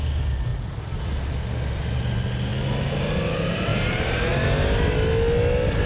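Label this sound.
motorcycle engine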